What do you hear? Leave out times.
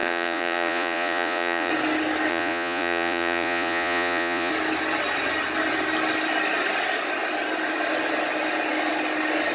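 A carpet-cleaning hot-water extraction machine's vacuum running steadily while its wand works a wool rug: a constant rushing noise with a steady hum.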